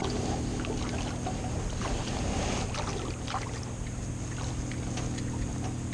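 Water lapping against the side of a small fishing boat, with a few light clicks and knocks, over a steady low hum.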